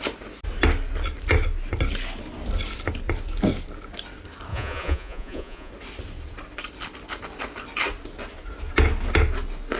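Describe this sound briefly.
Close-up eating sounds: wet chewing and smacking with many irregular sharp clicks, along with fingers mixing rice and curry on a plate.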